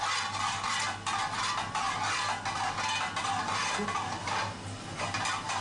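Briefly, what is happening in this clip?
A crushed garlic clove frying in a thin film of hot extra-virgin olive oil in an aluminium frying pan, sizzling and crackling steadily. A low hum runs underneath.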